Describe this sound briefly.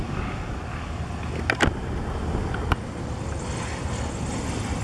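Light single-engine propeller plane's engine running at low power as it lands and rolls past along the runway, over a steady low rumble.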